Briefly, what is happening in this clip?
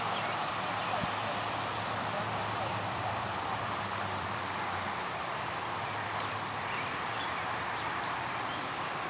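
Hoofbeats of a bay horse moving off under a rider on the sand of a riding ring, over a steady outdoor hiss.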